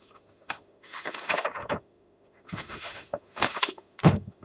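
Paper rustling and crinkling in irregular bursts as a picture book's pages are handled and turned, with a sharper knock about four seconds in.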